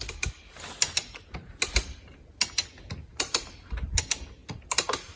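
Footsteps through forest undergrowth, twigs and dry debris crackling underfoot with short sharp clicks, mostly in pairs about every three quarters of a second.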